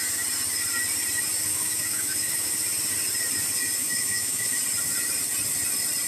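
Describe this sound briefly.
Vertical band sawmill slicing a weathered sengon log into boards: the blade runs with a steady high-pitched squealing whine over a hiss of cutting.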